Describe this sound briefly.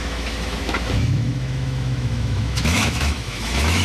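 Flat-fender Jeep rock crawler's engine revving in repeated bursts, its pitch rising and falling several times as it climbs over a large rock.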